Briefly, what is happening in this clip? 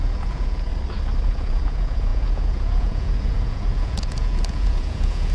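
Car driving slowly, a steady low rumble of engine and tyres on the road heard from inside the car.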